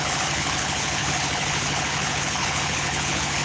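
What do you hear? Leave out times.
Band sawmill running steadily, a loud machine hum with its blade working at a teak log.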